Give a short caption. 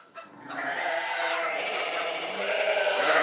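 Sheep bleating again and again: long, quavering calls, several overlapping, with brief pauses between runs.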